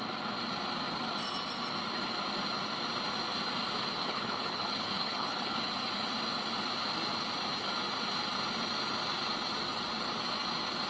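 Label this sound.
machine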